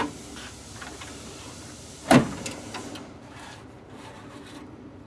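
Circuit board being pulled from its slot in a CNC control's card cage: small clicks and scraping, with one sharp clack about two seconds in and a few lighter knocks after it, over a steady low hum.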